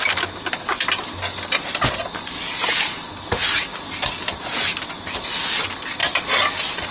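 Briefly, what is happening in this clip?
Flush side cutters snipping the excess component leads off a tape deck's circuit board after soldering.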